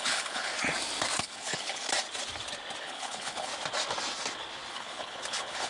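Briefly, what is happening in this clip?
Cardboard mailer envelope being handled and torn open: paper rustling and crinkling.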